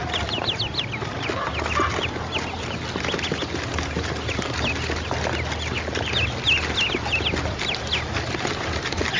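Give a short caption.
Newly hatched ducklings peeping continuously, many short high chirps overlapping.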